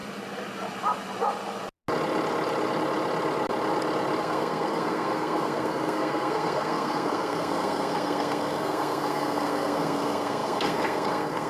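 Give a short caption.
Diesel engine of a Hidromek backhoe loader running steadily as it digs.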